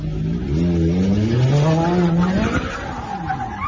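Ferrari F430's V8 revving hard under acceleration, its pitch climbing in two sweeps with a short drop between them as it shifts up. It eases off about three seconds in, and the tyres squeal briefly near the end as the car slides through the turn.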